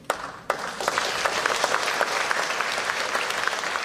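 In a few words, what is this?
applause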